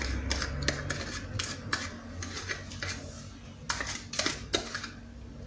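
A spoon stirring in a bowl set over a saucepan of hot water (a bain-marie), making irregular light clicks and scrapes against the bowl, most of them about one and a half, three and a half and four and a half seconds in.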